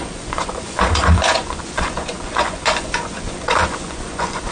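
Scattered clicks and light knocks of a vacuum brake-bleeder gun and its clear plastic hose being handled.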